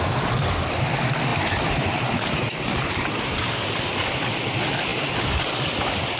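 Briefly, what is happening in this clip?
Steady rush of a glacial meltwater stream, with footsteps crunching and a trekking pole clicking on loose moraine rock.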